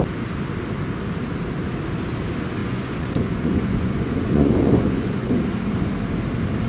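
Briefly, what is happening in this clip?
Outdoor ambience with wind buffeting the microphone.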